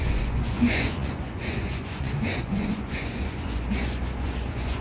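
A person breathing while walking, short hissy breaths about every second or so, over a low steady rumble of wind on the phone's microphone.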